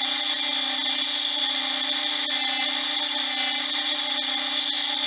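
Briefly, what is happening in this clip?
Bench belt-and-disc sander running steadily while small oak domino tiles are pressed against the sanding disc to sand the milliput dots flush.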